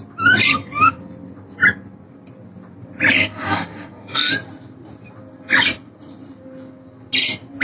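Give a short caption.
Nias hill myna calling loudly.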